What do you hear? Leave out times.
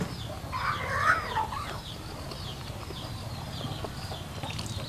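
Chickens clucking now and then.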